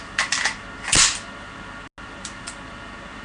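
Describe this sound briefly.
Gas blowback CZ75 airsoft pistol.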